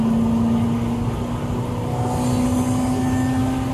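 V8 engine of a homemade Ford GT40 replica heard from inside the cabin, pulling steadily at high speed with its note rising slowly, over a low rumble.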